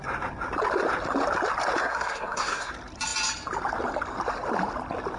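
Shallow lake water splashing, sloshing and gurgling as it is stirred up by someone working in it. The splashes come irregularly and are loudest about half a second in and again near the end.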